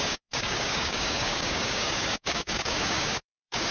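Television static: a loud, even hiss that cuts out abruptly to silence a few times, for a fraction of a second each time.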